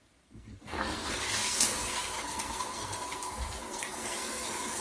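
Shower turned on: water spraying from a shower head through a newly installed inline shower filter, a steady rush that starts about half a second in.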